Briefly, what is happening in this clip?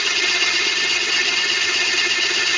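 Bosch PBD 40 bench pillar drill running steadily with a high whine as its twist bit cuts into a steel bar.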